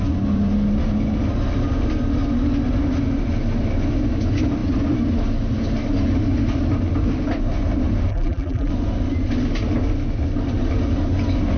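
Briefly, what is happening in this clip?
BMW E30 rally car's engine heard from inside the cabin, running hard at stage speed.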